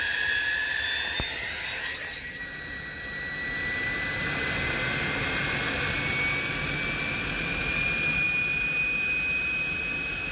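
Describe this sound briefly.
Walter Motorlet M701C-500 centrifugal-flow turbojet running on a test stand, a loud rushing roar with a high turbine whine that climbs slowly in pitch.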